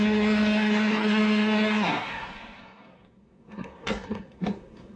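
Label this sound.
blender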